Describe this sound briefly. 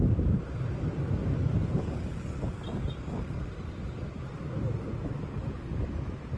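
Motorbike riding through city traffic: wind buffeting the microphone over the bike's engine and the surrounding street traffic, an uneven low rumble.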